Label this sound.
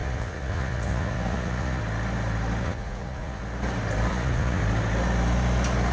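jeep engine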